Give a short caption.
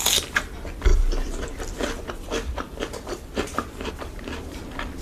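Close-miked chewing and biting of rice and chicken curry eaten by hand, with irregular crunchy clicks and mouth noises, and the wet squish of fingers mixing rice into the curry on the plate.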